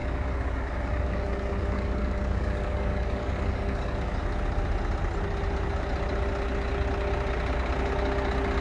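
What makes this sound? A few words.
truck engine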